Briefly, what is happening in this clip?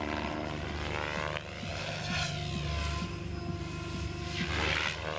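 SAB Goblin 630 electric RC helicopter flying 3D aerobatics. The main rotor chops and whooshes over a steady motor and gear whine, and the sound sweeps up and down in pitch again and again as the blades load and unload through the manoeuvres.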